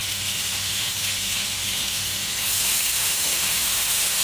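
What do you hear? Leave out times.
Tilapia pieces going into hot oil in a nonstick wok.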